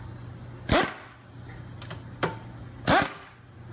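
Air impact wrench, set light, snugging up the half-inch housing bolts in two short bursts about two seconds apart, with a few lighter clicks between.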